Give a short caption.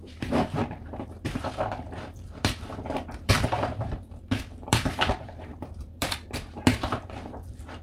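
A plastic spoon stirring and scraping chickpeas and chopped vegetables in a plastic mixing bowl.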